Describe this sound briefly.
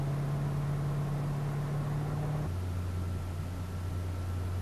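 A boat engine running steadily under way, a low even drone.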